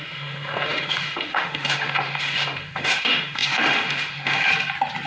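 Chopped onion and coriander leaves being brushed by hand off a plate into a stainless steel mixing bowl, with irregular light taps and clatters of the plate against the bowl.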